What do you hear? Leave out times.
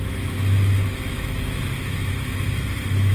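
Single-engine aerobatic propeller plane's engine droning.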